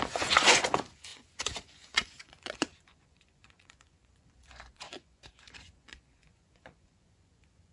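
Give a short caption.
Intermittent rustling and crinkling of MRE packaging being handled: a cardboard nutrition card and a plastic-foil crackers pouch.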